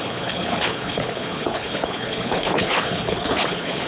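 Foley footsteps and scuffling performed for a fight scene: a scattering of light taps and knocks, busier in the second half, over a faint steady hiss and whine.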